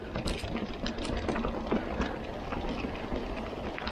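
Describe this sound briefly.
Mountain bike rolling over a dirt and gravel trail: tyre crunch and rumble with many scattered sharp clicks and rattles from the bike and loose stones.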